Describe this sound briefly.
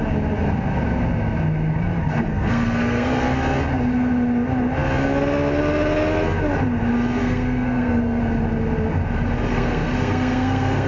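Ford Escort racing car's engine heard from inside the cockpit under race conditions.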